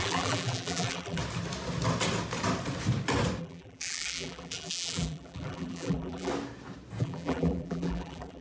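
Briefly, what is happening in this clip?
Utility knife slicing through packing tape on a cardboard box: irregular scraping, rasping and crackling of tape and cardboard, with short sharp knocks as the box is handled.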